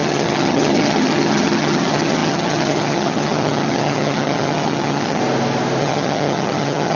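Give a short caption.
Rectangular vibro screen running: a steady mechanical hum from its vibratory motor.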